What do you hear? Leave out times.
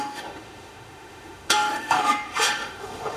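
Metal slotted spatula scraping and knocking against a metal cooking pot while chicken and tomato masala is stirred and fried, over a steady sizzle. The scrapes ring with a metallic tone.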